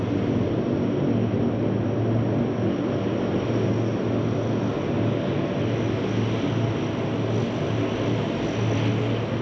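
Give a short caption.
Several Lockheed C-130 Hercules taxiing nose to tail, their four-engine turboprops running steadily: a low propeller hum under a high, even turbine whine.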